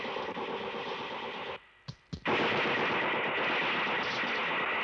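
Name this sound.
hiss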